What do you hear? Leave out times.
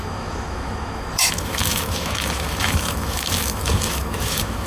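A metal spoon clinking against a glass bowl and the ceramic mixing bowl while flour is spooned out.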